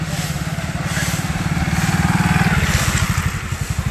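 A road vehicle's engine running with a rapid, even low pulse, growing louder over the first two and a half seconds and then easing off.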